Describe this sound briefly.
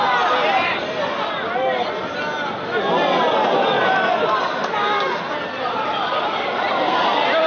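Crowd of spectators talking and calling out at once, several voices overlapping.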